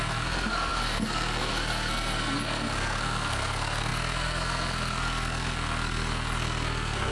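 Engine of a modified off-road trials 4x4 running steadily at low revs as it crawls over rough ground, with one sharp knock about a second in.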